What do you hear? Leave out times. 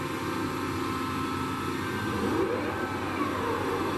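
Toolmex TUR 560 M engine lathe running under power: a steady mechanical whine with several held tones from its geared drive.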